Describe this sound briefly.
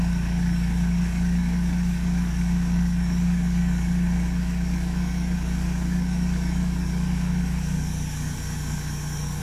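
Large band sawmill running as it cuts a spruce log: a steady mechanical drone with a strong hum.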